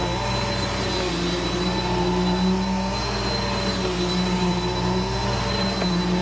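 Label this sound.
vacuum cleaner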